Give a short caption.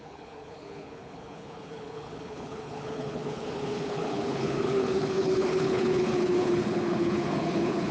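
Hanshin 5000 series electric commuter train pulling into the platform: wheel and running-gear rumble with a motor whine that slides down in pitch as it slows.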